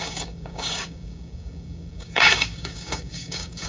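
Paper banknotes rustling softly as they are handled and slid into a binder's cash envelope, with one short, sharp, louder sound about halfway through.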